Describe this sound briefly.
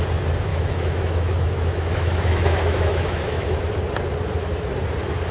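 Wind buffeting the microphone and water wash over a steady low engine drone, heard from a boat out on the harbour.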